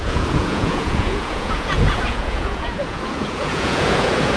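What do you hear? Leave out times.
Small Adriatic waves washing onto a pebble-and-gravel beach.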